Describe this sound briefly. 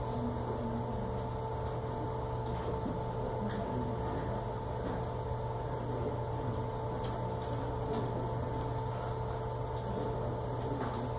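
Steady mechanical hum with several constant tones, the background drone of a room with equipment running.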